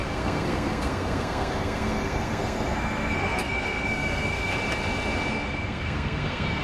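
Steady, loud roar of aircraft jet turbines on the apron, with a steady high whine running through it.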